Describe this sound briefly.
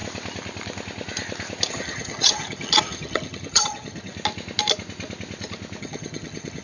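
Small home-built diesel engine running steadily with a fast, even chugging beat while it drives a bore-well pump. Several sharp clicks stand out over the running.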